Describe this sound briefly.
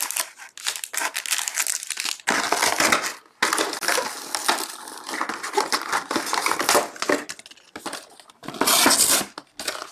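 Trading-card pack wrappers being torn open and crinkled as packs and cards are handled: irregular rips and rustles with short pauses.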